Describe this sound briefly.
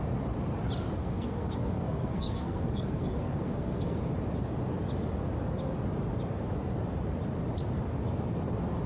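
Small birds chirping in short, sharp calls here and there over a steady low outdoor rumble.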